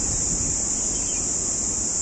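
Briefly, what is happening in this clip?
A steady, high-pitched insect drone with no breaks, over a low background rumble.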